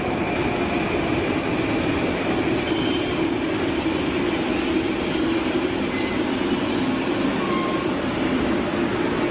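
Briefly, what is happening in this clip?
Long Island Rail Road electric multiple-unit train standing at the platform, its onboard equipment running with a steady hum and hiss.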